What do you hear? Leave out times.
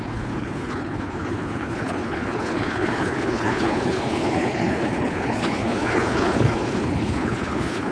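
A car driving past close by on a street, its engine and tyre noise slowly growing louder as it comes near and passes, over steady traffic noise.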